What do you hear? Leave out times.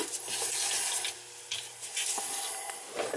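Shirt fabric rubbing and rustling against the microphone, with a few light knocks.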